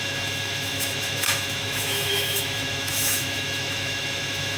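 Square of origami paper being unfolded on a tabletop: one sharp click about one and a half seconds in and faint paper rustling, over a steady electrical hum.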